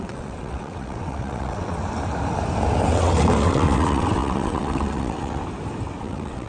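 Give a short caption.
A motor vehicle driving past.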